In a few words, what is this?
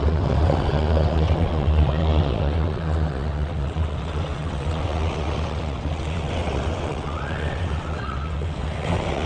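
waves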